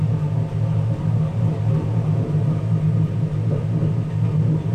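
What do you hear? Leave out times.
Turbocharged 5.3-litre LS V8 idling with a rapid, uneven pulse from its stage 2 cam, in gear so that the freshly installed Turbo 400 turns the rear wheels.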